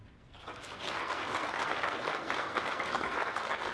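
Audience applauding in a lecture hall, starting about half a second in and building quickly to steady, sustained clapping.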